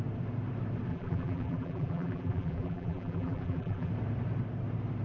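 Combine harvester running steadily with its threshing machinery engaged, a constant low drone heard from inside the cab. The cleaning fan is turning at almost 1,100 rpm while its speed is being adjusted.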